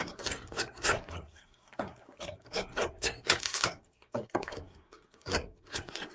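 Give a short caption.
Hand carving gouge and chisel cutting into cottonwood bark in quick, irregular strokes, grouped in short runs with brief pauses between.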